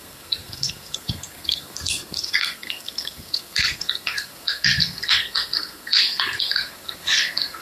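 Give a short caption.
Cat eating small food pieces off a plastic plate.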